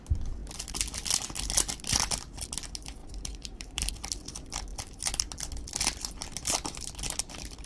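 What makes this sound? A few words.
foil wrapper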